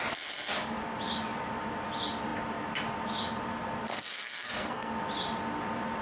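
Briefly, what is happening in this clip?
Wire-feed (MIG) welding gun laying tack welds on steel gussets.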